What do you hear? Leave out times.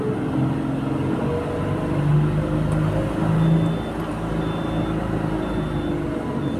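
Laden dump truck's diesel engine running, heard from inside the cab as it drives along a quarry track.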